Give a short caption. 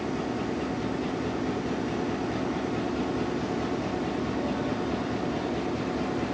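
A pair of EMD 567 two-stroke diesel engines in streamlined EMD cab-unit locomotives idling steadily and evenly.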